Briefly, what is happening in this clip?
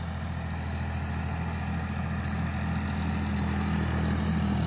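Sonalika DI-50 RX tractor's diesel engine running steadily under load while it pulls a rotavator through the soil.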